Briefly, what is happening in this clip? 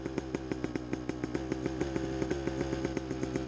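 2003 Kawasaki KX250's single-cylinder two-stroke engine idling steadily through an FMF Gnarly expansion-chamber exhaust, with a fast, even pulsing of exhaust beats while it warms up after a cold start.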